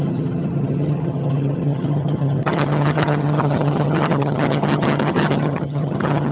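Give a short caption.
Moving car, heard from a phone filming out of its window.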